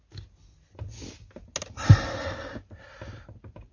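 Pliers clicking and knocking on the plastic hood-release handle of a Skoda Superb II as the hood-release cable is tugged, with a thump and a short huff of strained breath about two seconds in. The cable is binding and will hardly pull.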